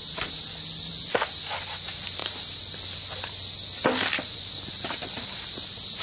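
Two sharp wooden knocks about three seconds apart, as log sections are dropped onto other logs, with a few lighter knocks and twig snaps of footsteps on the stick-strewn ground between, under a steady high insect drone.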